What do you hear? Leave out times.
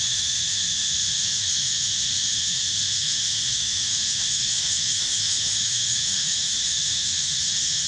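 Steady, loud, high-pitched insect chorus droning without a break over a low steady hum.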